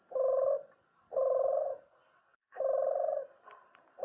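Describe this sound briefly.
Spotted dove (tekukur) cooing as a bird-lure call.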